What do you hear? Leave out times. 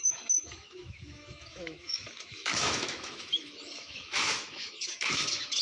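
Outdoor yard work.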